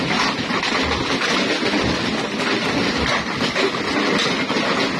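Empty plastic soft-drink crates clattering and knocking against each other as they are tossed onto a pile and stacked: a continuous run of irregular hollow knocks.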